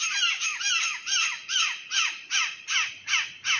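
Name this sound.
bird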